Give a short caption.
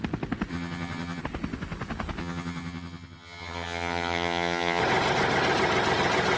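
Vehicle engine sound laid over a toy construction-vehicle scene.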